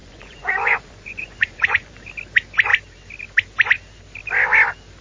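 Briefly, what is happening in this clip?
Female quail calling over and over.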